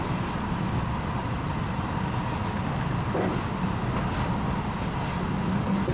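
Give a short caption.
Steady low rumble of car engines and road traffic, with faint indistinct voices.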